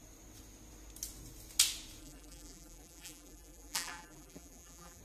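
A few sharp clicks and taps of things being handled, the loudest about one and a half seconds in and another about three and a half seconds in, over a faint steady high-pitched whine.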